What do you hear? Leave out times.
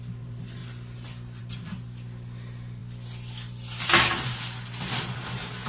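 Small aquarium gravel rattling in a plastic basket and spilling out onto the substrate of a dry glass tank.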